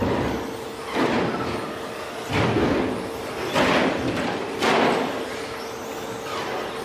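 Electric 1/10-scale 2WD short course RC trucks with 13.5-turn brushless motors running on an indoor track: short swells of motor and tyre noise about once a second as they pass, over a faint steady hum.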